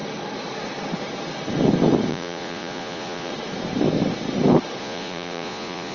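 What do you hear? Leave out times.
Steady cockpit noise of an airliner in descent on approach: the even rush of airflow and air-conditioning fans.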